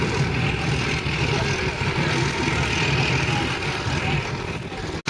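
Steady drone of motorboat engines with the low rumble of open-air noise, cutting out for an instant near the end.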